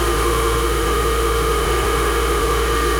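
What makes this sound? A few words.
machinery hum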